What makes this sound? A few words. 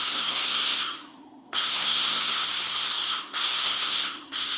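steam cleaner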